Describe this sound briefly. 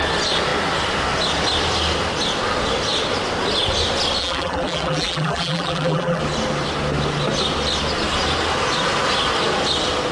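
Small birds chirping in quick, repeated short calls, over a low engine hum from a car moving slowly at low speed.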